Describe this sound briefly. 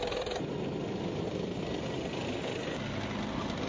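M1A2 Abrams tanks driving, their gas-turbine engines running loud and steady.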